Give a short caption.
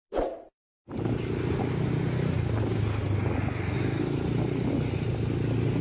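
Riding a motorcycle in city traffic, heard from the rider's seat: the engine runs steadily under road noise.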